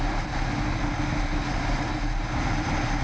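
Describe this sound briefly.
Yamaha X-City scooter's single-cylinder engine running steadily at highway speed, heard through a camera mounted on the scooter with road and wind noise.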